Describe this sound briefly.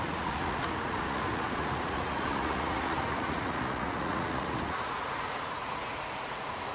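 Road traffic passing close by.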